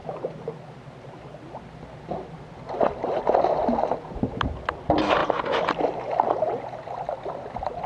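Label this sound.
fish splashing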